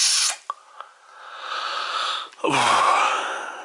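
Close breathing: a sharp hissy intake of breath at the start, then a longer breath out about 2.5 s in that trails off. A couple of light clicks from handling the plastic Blu-ray case come in between.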